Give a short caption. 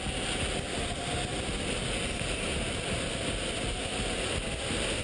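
Heavy wind rushing over a helmet-mounted camera on a DeWalt 84V electric go-kart at speed, with the kart's electric motor whining faintly underneath.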